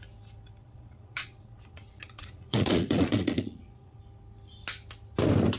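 Pliers crunching and cracking a small inductor apart to free its copper winding: a couple of sharp clicks, then two loud spells of rapid cracking, about three seconds in and again about five and a half seconds in.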